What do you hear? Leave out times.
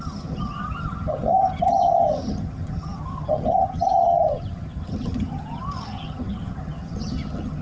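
Spotted dove cooing.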